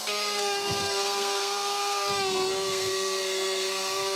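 Electric router running at a steady high whine, cutting away waste wood in the door frame for the lock's plate; its pitch sags briefly about two seconds in as the cutter takes load.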